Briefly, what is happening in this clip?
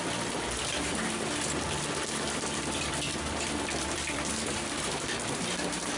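Heavy rain pouring steadily during a thunderstorm, with many sharp ticks of drops striking hard surfaces.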